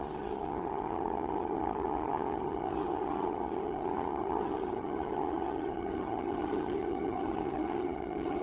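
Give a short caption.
Subway train running at speed through an underground tunnel, heard from inside the carriage: a loud, steady rumble of wheels on the track with a constant whine above it.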